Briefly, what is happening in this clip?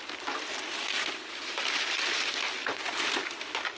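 Dry cut branches, twigs and leaves crackling and snapping as a pile of slash is pulled and gathered by hand, with irregular sharp snaps over a steady rustle.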